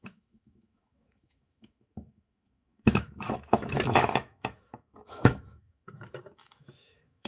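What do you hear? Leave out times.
A few faint clicks and taps.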